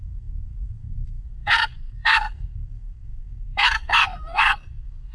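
Dogs barking: about six short, sharp, high-pitched barks in irregular clusters over a low steady rumble.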